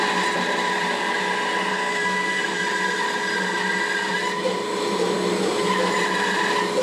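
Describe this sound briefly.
Bandsaw ripping a 3.5 to 4 inch thick block of green sweet gum, a steady machine whine while the blade is under load.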